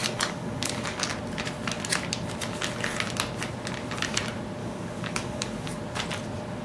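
Plastic packaging of soft-plastic fishing baits crinkling and crackling as it is handled and opened, with dense crackles for the first four seconds or so, then fewer.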